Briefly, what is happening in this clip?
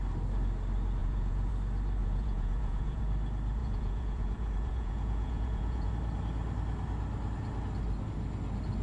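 Semi truck's diesel engine and cab noise while pulling away and driving slowly: a steady, loud low rumble.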